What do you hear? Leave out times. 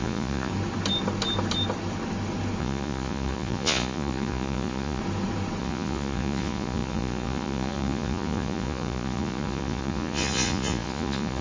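Steady hum of a kitchen appliance's motor over a pot of soup at a rolling boil, with a metal ladle clinking against the stainless steel pot a few times.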